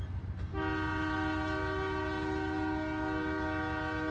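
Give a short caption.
Canadian Pacific freight train rolling past, its cars rumbling steadily on the rails, while the locomotive's multi-note air horn sounds from up the line: two long blasts, two short ones.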